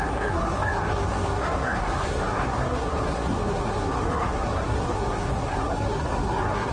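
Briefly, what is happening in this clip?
A flock of geese honking.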